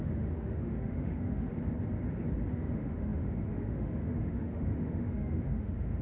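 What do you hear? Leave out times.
Cabin noise inside a Boeing 787-9 airliner rolling along the runway: a steady, loud, low rumble from the engines and wheels, with a faint constant hum.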